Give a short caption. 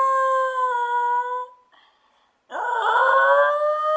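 A small white terrier-type dog howling.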